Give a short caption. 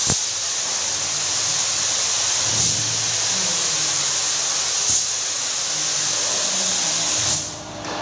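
Compressed-air spray gun hissing steadily as it sprays a lacquer top coat onto a wooden door.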